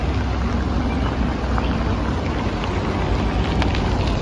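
Steady outdoor street ambience: an even hiss over a low rumble, with a few faint short high ticks or chirps about three and a half seconds in.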